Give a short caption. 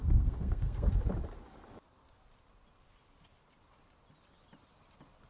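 Wind buffeting the microphone and a low, uneven rumble while riding in a Cushman Hauler Pro-X electric utility buggy over a bumpy grass track; its electric drive adds no engine sound.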